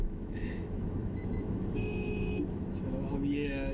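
Steady road and engine rumble inside a moving car's cabin, with men laughing and a voice near the end. A brief steady tone, like a horn, sounds about halfway through.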